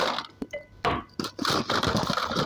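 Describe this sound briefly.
Close-up mukbang eating and handling sounds: soft food balls picked from a plastic bowl, squished between fingers and chewed. They come as a string of sharp wet clicks and squishes.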